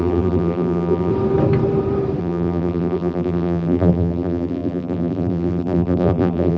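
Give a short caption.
Forklift running as it is driven, a steady whine over a low noise.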